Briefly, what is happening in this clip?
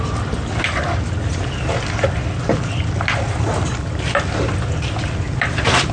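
Metal spoon tossing a chopped long-bean, tomato and chili salad in a wooden mortar.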